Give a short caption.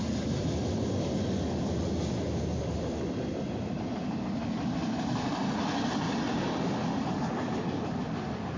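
Freight train cars rolling past close by.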